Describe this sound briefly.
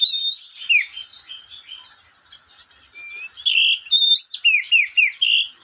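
Caged Oriental magpie-robin singing.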